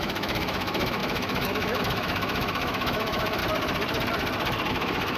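Massey Ferguson 165 tractor engine idling close by, with a steady, rapid clatter.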